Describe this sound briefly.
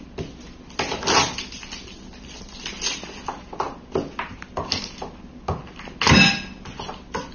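Kitchen knife chopping garlic on a plastic cutting board.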